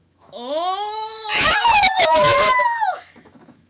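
A girl's long, drawn-out howl: her voice rises in pitch at the start, is held for about two and a half seconds, and is loudest and harsh, distorting, in the middle before it trails off.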